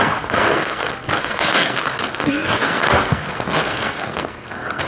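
Bubble wrap and packing paper rustling and crinkling as they are pulled off scooter handlebars, with many sharp crackles throughout.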